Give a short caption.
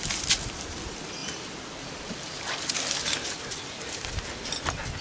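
Soft rustling and scattered light crunches in dry gum leaves and pine needles as a husky sniffs and steps through the leaf litter.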